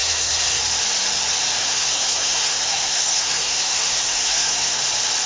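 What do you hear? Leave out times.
Power tool running steadily on wood, a loud even hiss with no breaks.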